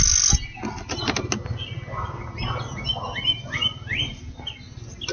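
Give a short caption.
Small birds chirping over and over, short quick chirps.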